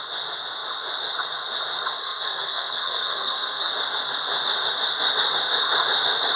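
Steady high hiss from the rails, growing slowly louder as a steam train approaches along the track.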